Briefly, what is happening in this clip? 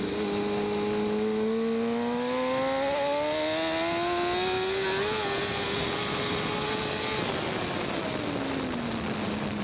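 2014 BMW S1000RR's inline-four superbike engine heard onboard at speed: held at high revs.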